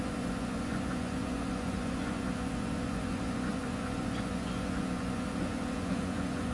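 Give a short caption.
Steady room tone: a constant low hum with a few fixed tones over even hiss.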